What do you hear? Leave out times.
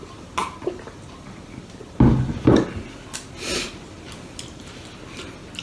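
Close-up eating sounds: chewing and soft wet clicks as a man bites meat and eats rice with his hands.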